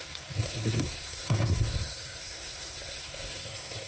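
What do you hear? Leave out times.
Carrots and broccoli sizzling in a non-stick frying pan.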